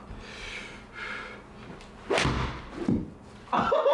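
Golf iron striking a ball hard in an indoor simulator bay: one loud, sharp impact about two and a half seconds in, with the ball hitting the simulator screen almost at once, followed about half a second later by a second, fainter click. A short exclamation comes near the end.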